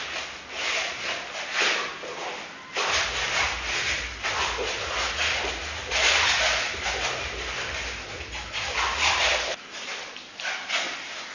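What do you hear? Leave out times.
A person shadowboxing: sharp, hissing exhalations with the strikes and feet shuffling on a wooden floor, coming in irregular bursts.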